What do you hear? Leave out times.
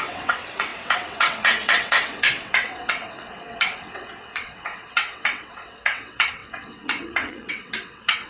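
Steel ladle tapping on a perforated boondi skimmer held over a kadai, knocking gram-flour batter through the holes into hot oil.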